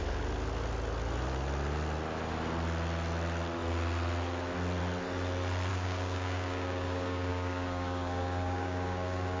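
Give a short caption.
Paramotor's two-stroke engine and propeller going to full throttle for takeoff.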